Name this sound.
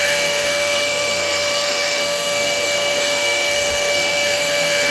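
rotary tool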